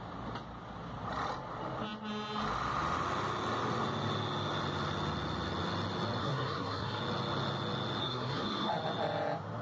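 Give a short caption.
Heavy truck engine labouring and revving as the truck churns through deep mud.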